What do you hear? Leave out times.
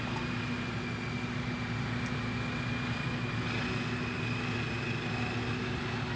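A motor running steadily: a low, even hum with a faint high whine above it.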